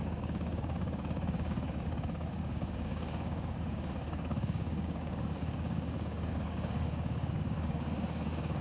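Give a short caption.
UH-60M Black Hawk helicopter running on the ground before lift-off: its engines and four-blade main rotor make a steady, even din with a constant low beat that neither rises nor falls.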